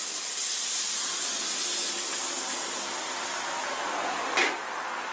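Compressed air hissing steadily through an air-hose chuck held on a tyre's valve stem as the repaired tyre is inflated, easing off slowly, with a short, sharp, louder burst about four seconds in.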